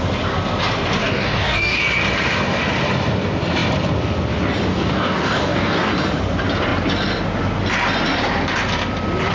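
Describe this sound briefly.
Heavy demolition machinery, a tracked excavator and a wheel loader, with diesel engines running steadily under scattered clanks and crunches of debris being worked, and a few brief squeals.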